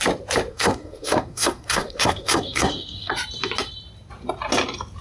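A large kitchen knife chopping green onion stalks on a round wooden chopping board: a steady run of quick chops, about three or four a second, thinning to a few scattered strokes over the last two seconds.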